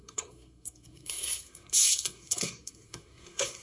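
Scattered light clicks and rustling, with a louder rustle or scrape a little past halfway and a couple of sharp clicks after it.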